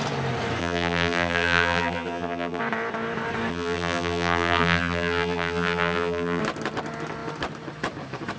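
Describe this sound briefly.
A car engine revving up and down again and again while the tyres squeal through a long drift.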